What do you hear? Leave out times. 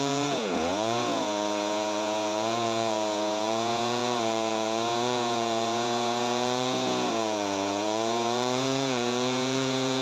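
A pole chainsaw runs steadily while cutting into a tree branch.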